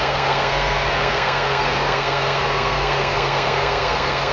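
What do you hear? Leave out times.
Steady rushing noise with a low, even hum beneath it, the kind of continuous room noise a fan or air conditioner gives.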